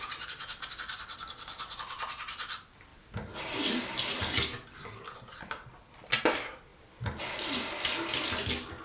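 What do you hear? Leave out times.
Toothbrush scrubbing teeth with toothpaste in rhythmic back-and-forth strokes, in stretches broken by short pauses. A sharp tap.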